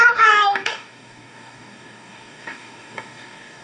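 A baby's high voice says two syllables, "bye-bye", each falling in pitch, in the first second; a couple of faint taps follow later.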